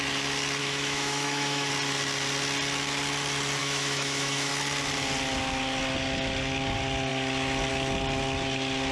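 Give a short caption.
Small engine of a backpack tea-harvesting machine running steadily at working speed while its cutter bar trims tea shoots. Its pitch steps slightly a few times.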